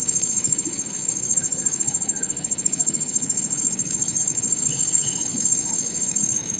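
A steady, high-pitched insect drone of the kind cicadas or crickets make. It breaks off suddenly a little over one and a half seconds in, then starts again and slowly grows louder.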